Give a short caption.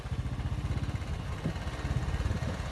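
Motorbike engine running steadily under a rider, a fast low pulsing with rushing air on the microphone.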